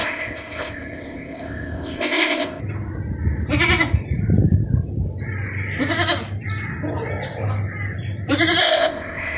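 Goat bleating four times, short wavering calls a second or two apart, the last one the loudest.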